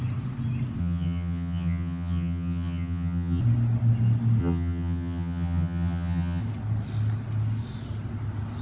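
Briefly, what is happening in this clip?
A steady low mechanical hum, like a motor running nearby, with faint scattered high chirps over it.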